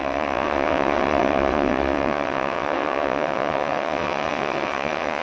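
Airbus A340-311 jet noise from its four CFM56-5C turbofan engines, heard from behind the aircraft. It is a dense, steady rushing sound that swells just after the start and then holds.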